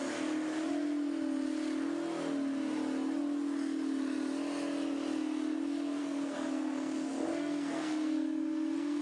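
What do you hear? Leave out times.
Taylor Made twin-turbo V16 Mack truck engine held at high, nearly steady revs during a burnout, its rear tyres spinning. One strong note wavers only slightly in pitch, under a hiss of tyre and engine noise.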